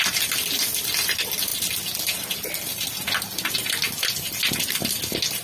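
A young cow urinating in a steady stream onto a concrete barn floor, splashing and spattering into a puddle. The sound cuts off suddenly about five and a half seconds in.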